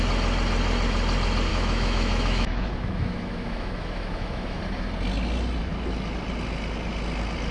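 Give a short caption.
Caterpillar D6D crawler dozer's diesel engine idling steadily.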